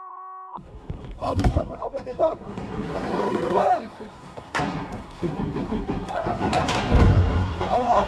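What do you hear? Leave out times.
A loud blast strikes the armoured MRAP: a direct hit.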